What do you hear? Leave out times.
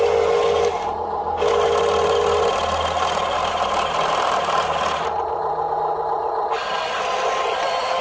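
Huina radio-controlled dump truck's electric drive motor and gearbox whining as it drives over gravel, stopping and starting several times.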